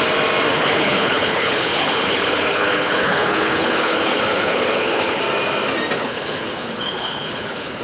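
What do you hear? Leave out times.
Steel tracks of a Caterpillar 349E tracked excavator moving, a steady grinding rumble with squeals from the track chains and rollers over the running engine.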